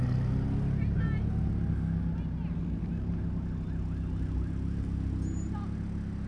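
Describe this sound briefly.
Sports car engines running and revving as cars drive past one after another.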